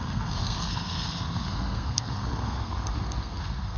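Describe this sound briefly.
Clams in their shells sizzling on a charcoal grill.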